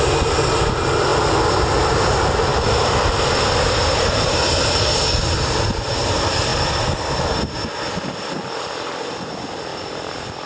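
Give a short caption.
Airbus A320 jet engines at taxi power as the airliner rolls past.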